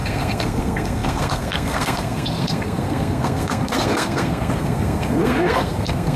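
Nakiri knife slicing through soft tofu in its plastic tray, the blade giving small clicks and scrapes against the plastic, with a louder cluster of knocks about three and a half seconds in.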